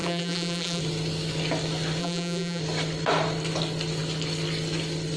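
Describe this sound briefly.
Spatula stirring and scraping through a thick mix of diced bottle gourd and gram flour in a nonstick kadhai, with a few sharper scrapes against the pan and a soft sizzle over a steady low hum.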